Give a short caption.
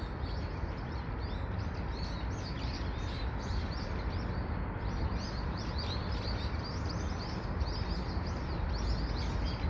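Small birds chirping again and again over a steady low outdoor rumble.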